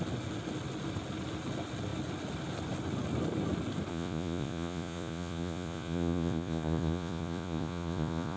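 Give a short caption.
Steady rush of wind over the microphone and road noise from a bicycle coasting fast down an asphalt road.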